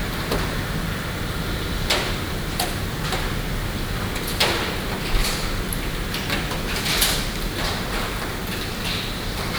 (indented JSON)
{
  "title": "大仁街, Tamsui District - Early morning",
  "date": "2016-03-13 04:45:00",
  "description": "Early morning, Raindrops sound",
  "latitude": "25.18",
  "longitude": "121.44",
  "altitude": "45",
  "timezone": "Asia/Taipei"
}